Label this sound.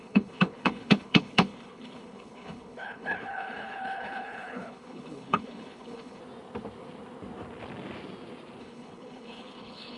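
honeybees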